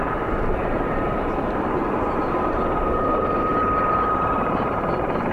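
Two Aérospatiale Gazelle helicopters in formation flight at a distance: steady rotor and turbine noise with a thin, steady high whine that swells a little about three and a half seconds in.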